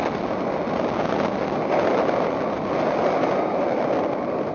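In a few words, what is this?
wind noise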